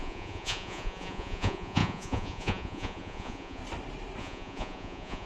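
Irregular footsteps and light knocks on a brick-paved tunnel floor, about six sharp taps over a few seconds.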